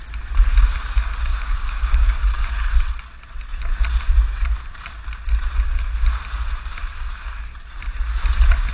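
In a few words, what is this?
skis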